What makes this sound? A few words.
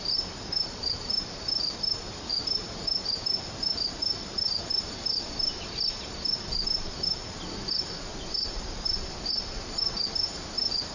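cricket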